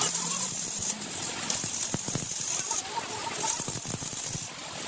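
Metalworking sounds: short bursts of high hiss switching on and off, with scattered clinks and knocks of metal parts.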